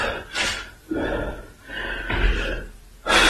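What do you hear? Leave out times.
A woman breathing hard from exertion: a run of short, faint breaths with gaps between them.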